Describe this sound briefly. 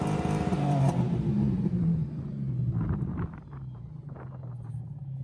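Ford BA Falcon XR6's 4.0-litre inline-six running at a steady idle just after a cold start.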